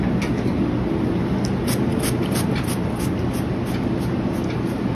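Steady low room hum, with a run of faint light scratching and rubbing sounds in the first half.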